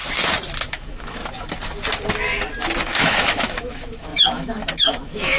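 Plastic packaging crinkling in short bursts as a parcel is unwrapped, with two sharp bird chirps about four and a half and five seconds in.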